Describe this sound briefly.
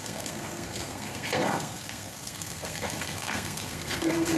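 Chicken and rice frying in a wok over a high gas flame, sizzling steadily while a metal ladle stirs and scrapes it, with repeated clanks of ladle on wok.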